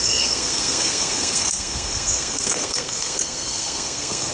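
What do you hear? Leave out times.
Small birds chirping and trilling again and again, with scattered clicks of hand blade shears and a few low soft thumps as the sheep is handled.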